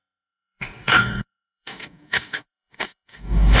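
A series of short, sharp clicks, about six in all, from metal utensils or scissors handled against a hard surface. Near the end, a person makes a short vocal 'mm, oh'.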